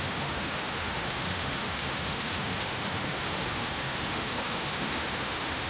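Heavy rain falling steadily: a dense, even hiss of drops pattering on surfaces.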